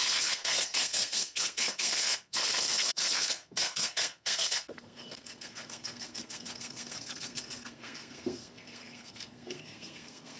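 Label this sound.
scrubbing brush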